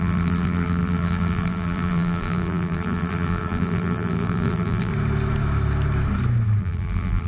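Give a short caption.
Kawasaki KLR250 single-cylinder engine running at road speed.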